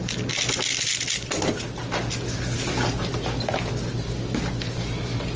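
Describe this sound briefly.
A 3x3 speedcube turned very fast, a dense rattle of plastic clicks from its layers.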